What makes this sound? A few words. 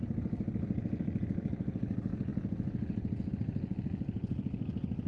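engine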